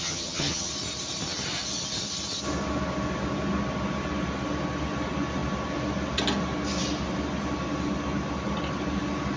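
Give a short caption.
Machine-shop noise of gear-cutting machinery running.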